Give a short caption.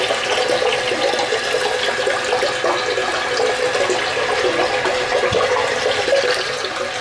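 Toilet tank refilling after a flush: a Fluidmaster 400A fill valve running with a steady rush and hiss of water into the open tank and bowl.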